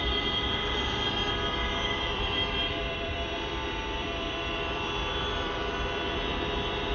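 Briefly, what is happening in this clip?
Many vehicle horns held down together, a loud steady chord of overlapping tones.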